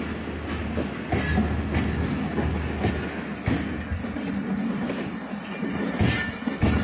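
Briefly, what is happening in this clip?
Two passenger trains' coaches rolling past each other on adjacent tracks: a steady rumble of wheels with many clicks and clacks over the rail joints.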